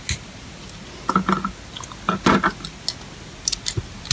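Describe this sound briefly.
Plastic Lego pieces clicking as they are handled and snapped together by hand: faint, irregular sharp clicks, sometimes in quick little clusters.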